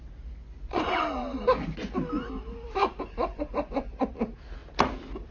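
Several men laughing and snickering, starting about half a second in and breaking into a quick run of short laughs about two and a half seconds in, with a sharp burst near the end.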